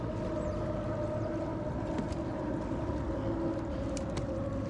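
Steady mechanical drone, several held tones over a low rumble, as the kayak moves across the water. A few faint clicks come about two seconds in and again a little after four seconds.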